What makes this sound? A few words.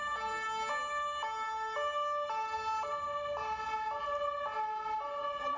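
police siren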